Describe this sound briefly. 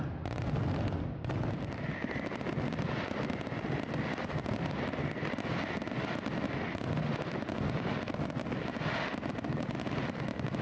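Aerial fireworks display: a dense barrage of bangs and crackling from many shells bursting at once.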